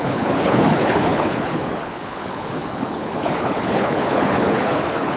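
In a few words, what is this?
ocean waves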